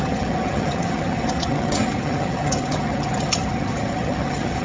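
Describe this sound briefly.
Shop fan running steadily with a constant hum, with a few light clicks and taps from hands working a wiring connector under a truck.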